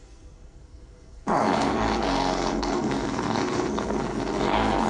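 A long, loud fart from a dog lying on its back, starting about one and a half seconds in with a quick drop in pitch, then holding one steady pitch until it cuts off abruptly.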